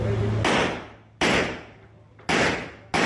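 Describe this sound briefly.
Seven pistol shots from a Rock Island Armory Tac Ultra FS HC, each echoing in the indoor range.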